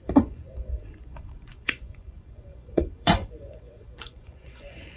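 Close-up mouth sounds of a person eating soft macaroni and cheese: chewing with wet, squishy smacks and several sharp clicks, the loudest near the start and about three seconds in.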